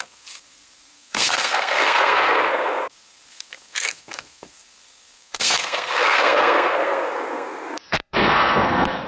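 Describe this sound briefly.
Sharp metallic clicks of a scoped bolt-action .308 hunting rifle being handled.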